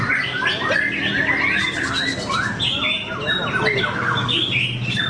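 White-rumped shama (murai batu) singing loud, fast and varied phrases with harsh chattering notes and quick whistled slides, overlapped by other caged songbirds singing at once.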